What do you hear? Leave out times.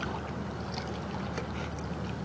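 Small waves lapping against the rocks at the harbour's edge: a soft, steady wash with a couple of small splashes, over a steady low hum.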